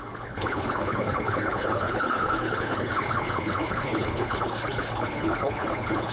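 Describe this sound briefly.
3D printer printing a small ring: its stepper motors whir in a rapid pulsing rhythm with gliding tones as the print head traces the circles, over a steady low hum.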